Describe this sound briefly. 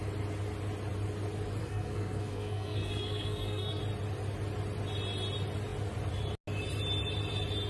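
A steady low hum with no distinct events, and faint high tones now and then.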